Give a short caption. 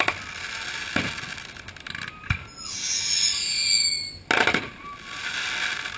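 Aerial fireworks going off: sharp bangs of shells bursting, some in quick crackling clusters, with stretches of hissing noise between them.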